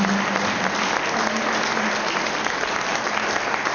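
A crowd of guests applauding steadily, many hands clapping at once.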